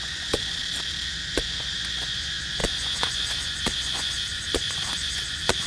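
A knife blade chopping into dry, hard soil, a sharp click with each strike about once a second at uneven intervals, over a steady high-pitched drone of insects.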